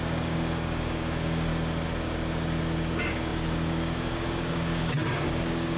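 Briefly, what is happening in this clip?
A 6x6 wrecker's engine running steadily to work the hydraulic rotator boom as it lifts and swings a rock, with a faint pulse in its note.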